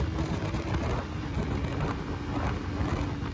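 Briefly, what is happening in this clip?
Motorcycle riding fast in traffic, with heavy wind rush over the engine.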